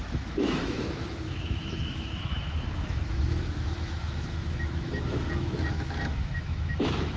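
Hyundai i20 hatchback running at low speed as it reverses slowly, a steady low engine rumble, with two brief sharp sounds about half a second in and near the end.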